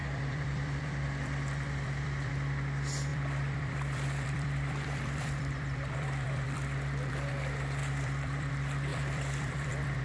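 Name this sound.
engine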